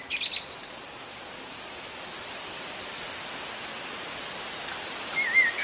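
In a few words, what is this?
wren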